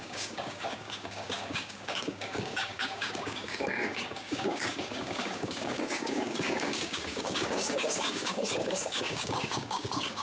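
Shiba Inu puppies play-fighting: quick scuffles and claws clicking on a hard floor, with short puppy yips and growls, loudest about three and a half seconds in.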